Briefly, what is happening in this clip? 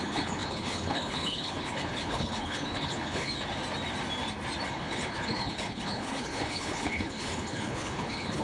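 Heavy earthmoving machinery working.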